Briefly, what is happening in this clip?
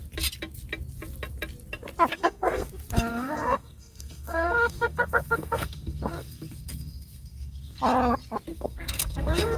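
Hens clucking in short, scattered calls while they feed, over many quick clicks of beaks pecking at a plastic tray.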